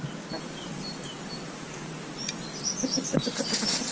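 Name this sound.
rooster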